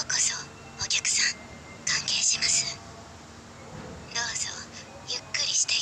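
Whispered speech in a girl's voice: a few short, breathy phrases.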